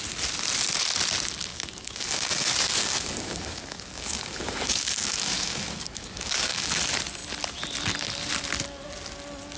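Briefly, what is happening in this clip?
Dry leaves, pine needles and twigs rustle and crackle in repeated bursts as porcini mushrooms are pulled up from the forest floor.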